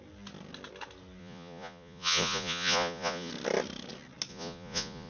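Two Beyblade Burst spinning tops, Strike Valtryek V3 and Doomscizor D3, whirring steadily as they spin in a plastic stadium. From about halfway through they clash repeatedly with sharp plastic-and-metal clacks.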